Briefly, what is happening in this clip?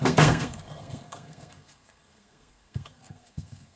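Small hand tools and a phone's display frame being handled on a work mat: scattered clicks, taps and short scrapes.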